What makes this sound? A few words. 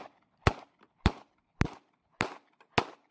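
handgun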